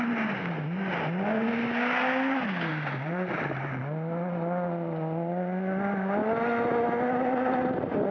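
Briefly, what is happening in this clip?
Ford Fiesta R2 rally car's four-cylinder engine driven hard on gravel. The revs climb and fall repeatedly through gear changes and lifts.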